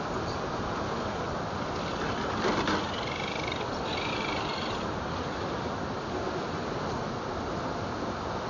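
Steady rushing noise of water running over river shoals, with two sharp knocks about two and a half seconds in.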